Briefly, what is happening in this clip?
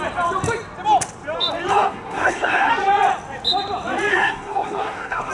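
Voices shouting and calling out across a blind football pitch, with scattered sharp knocks of the ball being played.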